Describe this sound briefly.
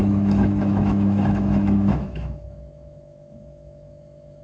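Midea front-loading washing machine turning its drum with a wet load of clothes: a steady motor hum with water swishing and the clothes tumbling and knocking.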